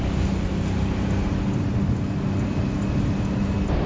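Outboard motor running at speed as the boat runs across open water, a steady engine hum under loud rushing wind and water noise. The engine hum drops out about four seconds in while the rushing noise carries on.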